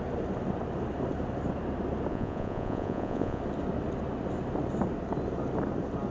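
A Cessna 152's four-cylinder Lycoming O-235 engine and propeller running at full power on the takeoff roll, a loud, steady drone.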